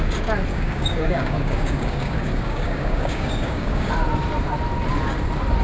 Walking To MRT station, Traffic Sound, The crowd